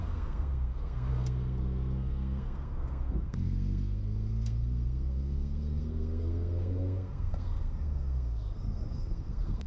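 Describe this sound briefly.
Opel car engine heard from inside the cabin while driving: the engine note climbs as the car accelerates and falls back at each gear change, several times over, over a steady rumble of tyres and road.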